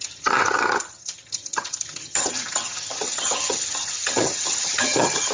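Gobindobhog rice poured into hot ghee in a metal kadai, a loud rush about half a second in, then sizzling steadily in the ghee while a metal spoon stirs and scrapes it against the pan: the rice is being lightly fried before going into the milk for payesh.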